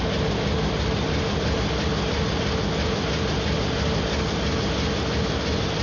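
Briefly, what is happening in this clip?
2M62U diesel locomotive passing under power with a freight train: the steady drone of its two-stroke 14D40 V12 diesel engines, with the wagons' wheels clacking over the rail joints.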